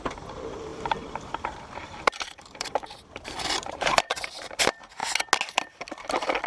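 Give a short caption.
Clothing, tactical gear and a rifle rubbing and scraping against a body-worn camera as a player climbs into a car.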